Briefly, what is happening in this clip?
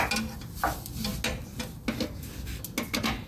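Rear drum-brake star-wheel adjuster of a 2002 Toyota 4Runner being turned notch by notch with a screwdriver through the backing plate. It gives irregular sharp metallic clicks, about a dozen.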